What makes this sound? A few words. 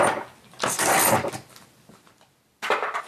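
plastic bag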